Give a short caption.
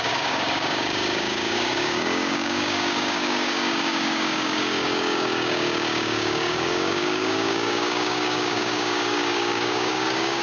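Hirth two-stroke ultralight airplane engine running with its propeller spinning, a steady loud drone.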